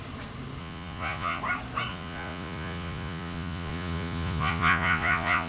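A small dog yapping in quick runs of about five high barks, once about one and a half seconds in and again near the end, over a low steady hum.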